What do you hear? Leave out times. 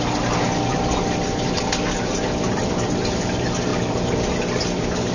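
Aquarium filter water trickling and dripping steadily over a steady hum.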